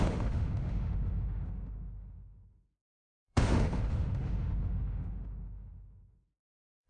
Sound effects > Natural elements and explosions
custom heavy explosive crunchy impact sound 10082025
custom_heavy_explosive_crunchy_impact_sound inspired by the fate stay night sound redesign videoes.
bang, destruction, explode, fate, noise, rock